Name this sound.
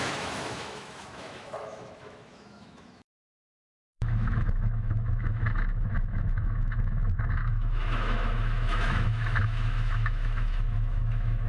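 car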